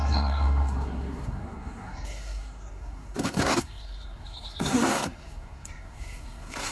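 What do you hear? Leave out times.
Garden ambience.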